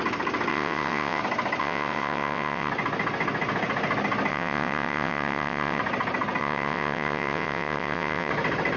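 Ford 4610 tractor's three-cylinder diesel engine running steadily at idle, an even rapid chugging with no change in speed.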